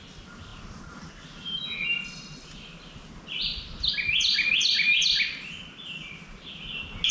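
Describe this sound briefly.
Songbirds singing: several loud phrases of rapid, high chirping notes, with softer chirps and calls in between.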